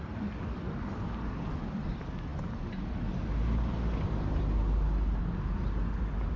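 City street background: a steady hum of traffic with a low rumble that swells louder about halfway through, then eases off.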